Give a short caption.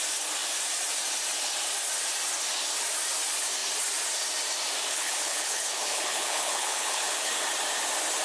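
Container freight train of flat wagons passing close by at speed: a loud, steady noise of wheels running on the rails and wagons rushing past.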